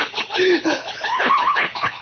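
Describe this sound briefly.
Hearty laughter.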